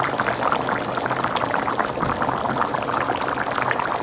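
Thick fish-head curry boiling hard in a wide pan on medium-high heat: a steady, dense bubbling and popping.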